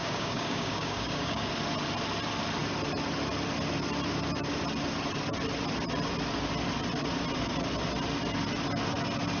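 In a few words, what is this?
car engine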